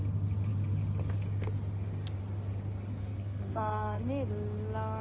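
Steady low hum of a supermarket's refrigerated dairy display. A few light clicks occur as a plastic yogurt tub is taken from the shelf and handled.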